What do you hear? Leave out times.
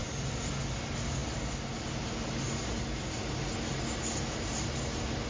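Ashok Leyland BS4 bus's diesel engine running steadily on the move, a constant low drone over road and body noise.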